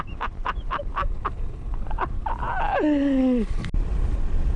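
Men laughing in quick, rapid bursts, ending about three seconds in with a long drawn-out laugh that falls in pitch. After an abrupt break, steady wind rumble on the microphone over the water.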